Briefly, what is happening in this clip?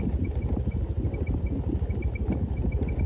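Motorcycle running at low speed over a cobblestone road.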